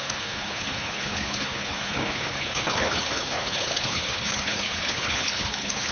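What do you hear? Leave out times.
Food frying in oil in a frying pan: a steady sizzle, with an occasional light knock.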